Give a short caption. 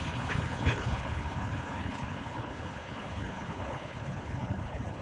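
Street traffic: a vehicle passing close.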